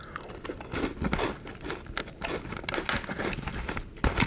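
Crispy fried chicken being torn apart by hand and eaten: a scattering of soft crackles from the breading, with a few sharper clicks.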